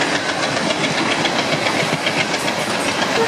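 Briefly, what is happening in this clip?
Indian Railways diesel locomotive horns sounding as two passenger trains cross.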